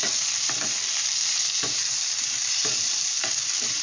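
Chopped onions sizzling in hot oil in a stainless steel pan, with a spatula stirring and scraping the pan every second or so.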